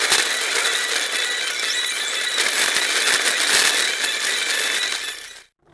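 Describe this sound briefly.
Small electric car driving on a snowy road, heard from inside the cabin: a steady high-pitched whine with squealing tones.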